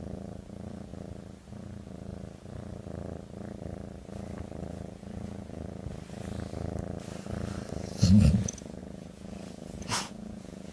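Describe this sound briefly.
Kitten purring steadily in a low, continuous rumble.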